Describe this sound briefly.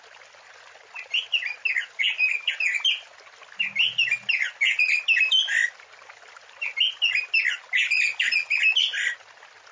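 Female Pekin robin (red-billed leiothrix) calling, the hen's call that draws males.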